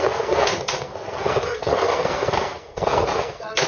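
Gunshots from a handgun and an AR-style rifle: two sharp shots close together about half a second in and another just before the end, over a loud rushing noise.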